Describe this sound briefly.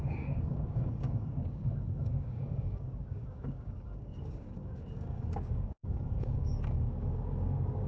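Road and engine noise inside a moving car's cabin: a steady low rumble.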